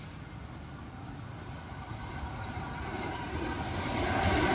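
Passenger train approaching along the track, its running noise of wheels on rails growing steadily louder as it nears.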